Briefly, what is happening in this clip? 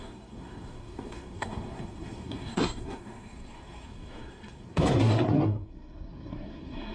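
Scrap car radiator parts being handled: a few sharp knocks and a clink as the black plastic end tank is moved about.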